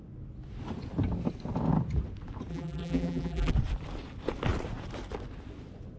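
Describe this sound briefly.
Handling noise aboard a plastic fishing kayak: a run of knocks, taps and rustles as gear is moved about on the boat.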